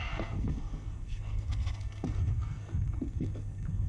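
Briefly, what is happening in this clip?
A flounder being gaffed and hauled aboard a plastic sit-on-top kayak: splashes and repeated knocks of the gaff and the thrashing fish against the hull, over a steady low hum.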